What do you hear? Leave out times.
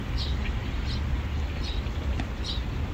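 A small bird chirping repeatedly in the yard.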